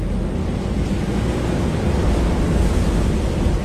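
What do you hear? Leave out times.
Land Rover LR4's engine running steadily at low speed on a hill climb, a low rumble picked up close through the hood, with wind noise on the microphone.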